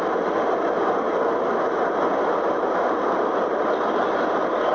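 Steady tyre, wind and engine noise inside a car cruising at highway speed, picked up by a dashcam.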